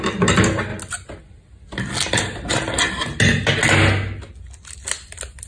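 Brown paper pattern pieces rustling and scraping on a table as they are handled, in three short spells, with a louder crackle about three and a half seconds in and a few small clicks after it. Scissors are among the things handled.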